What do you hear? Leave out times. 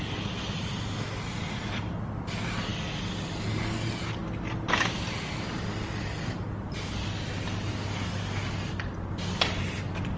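Aerosol spray paint can hissing in long bursts with short breaks as letters are sprayed onto brick, with a few sharp clicks and a steady low hum underneath.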